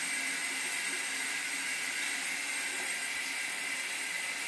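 Shower water running: a steady, even hiss of spray.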